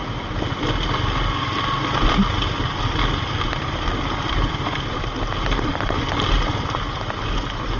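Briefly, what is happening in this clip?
Yamaha Sniper underbone motorcycle's engine running steadily while riding, mixed with wind and road noise, with a few short knocks from the rough dirt surface.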